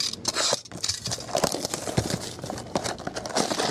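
Plastic shrink-wrap being torn off a trading-card hobby box and crinkled, mixed with the cardboard box being handled and its lid opened: a run of irregular crackles and light taps.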